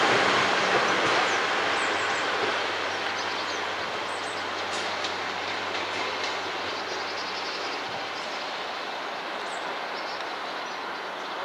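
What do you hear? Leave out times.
Class 142 Pacer two-car diesel multiple unit passing.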